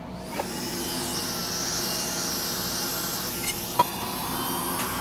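Hot air rework gun starting up about half a second in and then blowing with a steady hiss. There is a sharp click about four seconds in.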